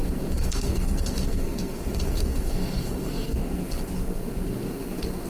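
Computer keyboard typing: faint, irregular key clicks.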